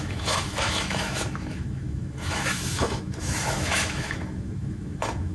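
Pages of a picture book being turned by hand: faint paper rustling and sliding, with a few light taps of paper.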